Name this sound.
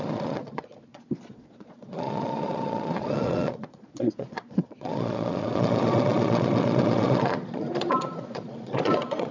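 sewing machine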